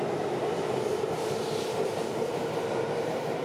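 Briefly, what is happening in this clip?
Tobu 9000 series electric train pulling away from the platform.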